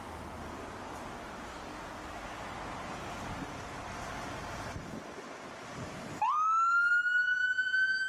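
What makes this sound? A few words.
siren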